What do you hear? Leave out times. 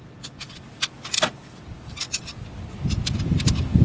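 Irregular light metallic clicks and clinks of hand tools and bolts, faint and scattered, as bolts on the rear main seal housing are worked down onto its rubber gasket.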